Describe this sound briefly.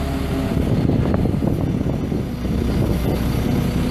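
Caterpillar C7 inline-six turbo diesel of a 2005 GMC C7500 bucket truck running, its engine speed stepping up and down several times.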